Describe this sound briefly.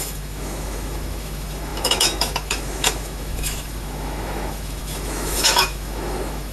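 Pliers gripping and bending a tab on a thin sheet-metal forge plate.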